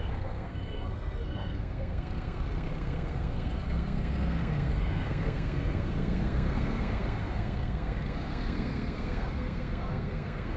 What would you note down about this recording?
In front of the hostel, Traffic Sound, Sound near the traditional markets